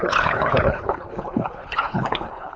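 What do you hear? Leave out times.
A diver's breathing heard underwater.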